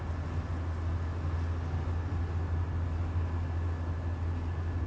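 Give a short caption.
Car cabin noise while driving in city traffic.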